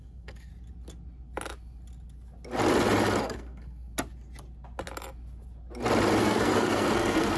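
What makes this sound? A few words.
serger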